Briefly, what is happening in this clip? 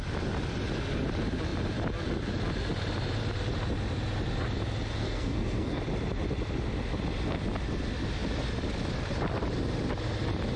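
Steady, loud wind buffeting the microphone of a handlebar-mounted camera while riding, with a low rumble beneath it.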